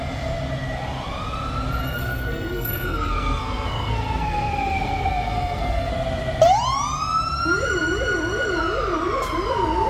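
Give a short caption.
Fire engine sirens wailing, each slowly rising and falling in pitch.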